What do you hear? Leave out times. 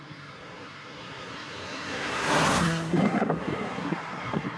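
Two classic Renault cars drive past one after the other, each engine rising to a peak as it comes by and dropping in pitch as it goes away.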